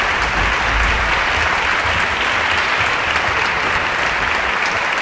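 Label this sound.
applause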